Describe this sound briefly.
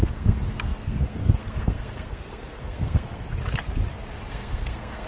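Wind gusting on the microphone in uneven low rumbles.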